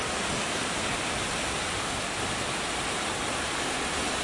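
Muddy floodwater rushing steadily through a concrete storm drain, a continuous churning torrent swollen by heavy rain.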